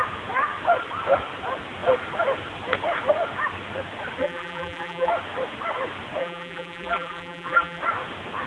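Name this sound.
animal chorus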